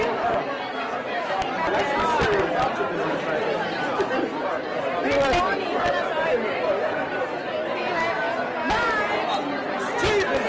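Several people talking at once close to the microphone: loud, overlapping chatter in a crowded room.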